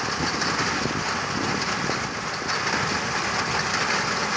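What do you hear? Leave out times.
Tractor engine running steadily under load while its rear-mounted straw-chopping implement cuts through dry standing straw, a loud continuous rushing noise over the engine's low hum.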